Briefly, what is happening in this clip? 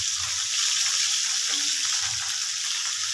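Tamban (sardines) frying in hot oil in a wok, a steady loud sizzle, with a spatula turning the fish in the pan.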